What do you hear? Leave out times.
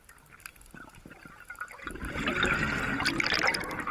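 A scuba diver breathing through a regulator underwater.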